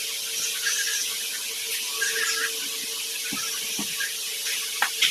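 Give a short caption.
Four bursts of quick, sharp knocks, several to a burst, over a steady hiss and a faint steady hum.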